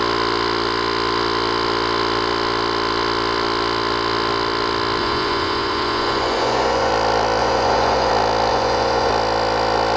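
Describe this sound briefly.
The small 12-volt air compressor built into a JF.EGWO jump-starter pack running steadily as it pumps up a nearly flat car tire.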